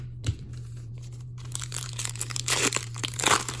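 Silver foil wrapper of a hockey card pack being torn open and crinkled. After a few light taps, a dense crackle fills the last two seconds or so.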